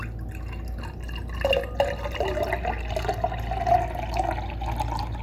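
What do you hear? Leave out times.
A drink is poured from an aluminium can into a glass.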